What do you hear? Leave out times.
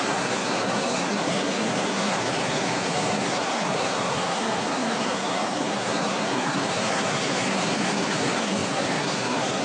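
Ocean surf breaking on a sandy beach: a steady wash of waves that swells and eases gently in loudness.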